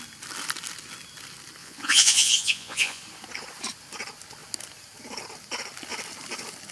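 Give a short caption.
Young macaques eating red dragon fruit.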